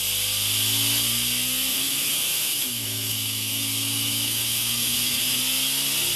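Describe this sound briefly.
KTM 1090 Adventure's V-twin on its stock exhaust, running on a dyno.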